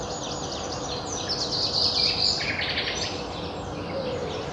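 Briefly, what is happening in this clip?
Several songbirds singing in overlapping, varied phrases and fast trills, continuous and fairly loud, over a steady outdoor background.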